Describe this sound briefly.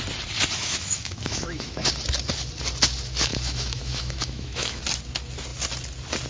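Running footsteps crunching through dry leaf litter and twigs on a forest floor, in quick, uneven steps, over a steady low rumble.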